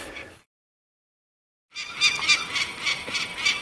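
Peregrine falcon calling: a rapid run of harsh, repeated notes, about five a second, starting after a short silence about two seconds in.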